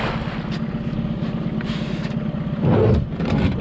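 Yamaha outboard motor running steadily at low speed as a steady low hum, with a louder dull thump about three seconds in.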